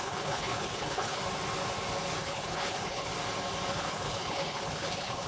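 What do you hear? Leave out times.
Hoover WDYN 11746 PG8 washer-dryer spinning empty at 1400 rpm. Its inverter motor, drive belt and drum pulley make a steady whir with a few constant tones.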